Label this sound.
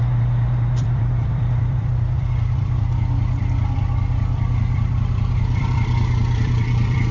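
diesel engine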